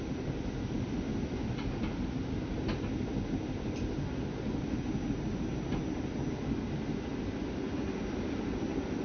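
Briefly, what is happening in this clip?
R44 subway train pulling away.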